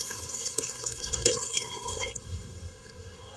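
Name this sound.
pouring milk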